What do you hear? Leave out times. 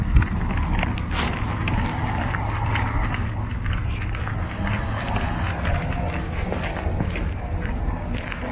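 Footsteps on asphalt pavement, a person walking.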